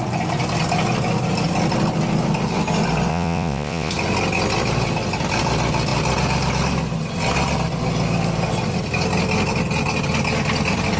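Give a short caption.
Built, propane-fed 350 cubic-inch V8 of a Blazer-based rock crawler running at low revs as the rig crawls slowly over boulders, with the engine note shifting a little now and then.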